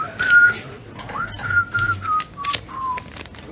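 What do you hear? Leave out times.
A person faintly whistling a slow tune, holding notes and stepping down between a higher and a lower pitch, over light clicks and rustles of trading-card packs being handled.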